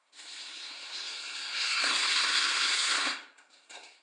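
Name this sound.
drill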